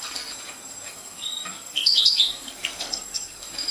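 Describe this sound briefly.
European goldfinches of the major race calling in the aviary.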